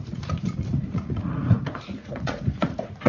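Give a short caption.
Whippet puppies play-fighting and scrambling on a hard floor.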